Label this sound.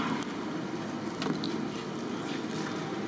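cooking pot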